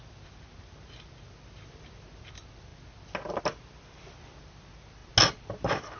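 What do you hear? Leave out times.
Steel brake pipe flaring tool and spanner clinking and clanking as the tool is undone to free a freshly double-flared copper-nickel (Kunifer) brake pipe.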